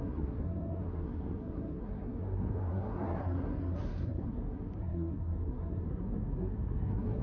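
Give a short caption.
Bajaj Pulsar NS200 FI motorcycle's single-cylinder engine running steadily while climbing a mountain road, its pitch rising and falling a little with the throttle, under a constant rush of road and wind noise.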